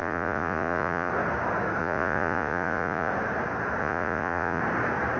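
Steady background rumble of a shopping-mall atrium with its escalators running: an even, unbroken noise with no distinct events.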